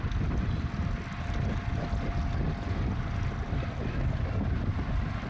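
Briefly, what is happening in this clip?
Wind buffeting the microphone in uneven gusts, over choppy sea water lapping against a small inflatable boat.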